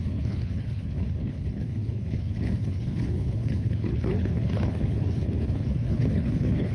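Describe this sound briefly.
A procession of heavy cruiser and touring motorcycles riding slowly past one after another, their engines running in a steady low drone with occasional short revs.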